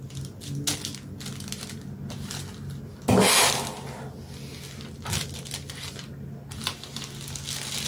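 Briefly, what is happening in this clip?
Baking parchment crinkling and rustling as an iron is pushed back and forth over it.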